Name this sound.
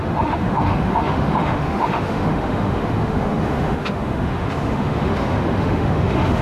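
bird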